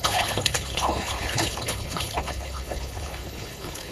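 Water sloshing and splashing in a boat's live well as an arm reaches in to grab bass, with small irregular drips and splashes.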